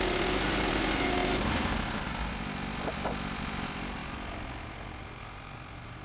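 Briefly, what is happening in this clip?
Woodland Mills HM126 bandsaw mill finishing a cut through Douglas fir with its engine under load.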